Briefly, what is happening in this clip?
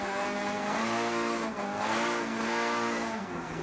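Drift car engines revving hard, their pitch rising and falling again and again, with tyres squealing.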